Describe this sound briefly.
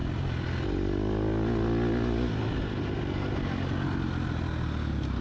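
KTM 250 XC-F four-stroke dirt bike engine under race load, its revs rising and falling over and over as the throttle is worked.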